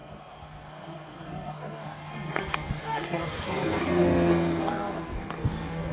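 Engine of a large radio-controlled model autogyro flying past, its steady note swelling to a peak about halfway through and then easing off.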